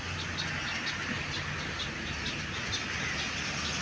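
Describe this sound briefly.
Steady low rumble of road traffic.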